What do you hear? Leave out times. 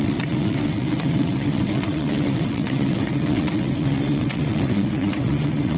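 Diesel locomotive engine running steadily under power, heard close from the front of the locomotive, over the even rumble and hiss of the train moving along the track past a freight train on the next line.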